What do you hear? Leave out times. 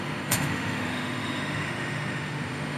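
Hot-air rework gun blowing steadily onto a phone circuit board to desolder components.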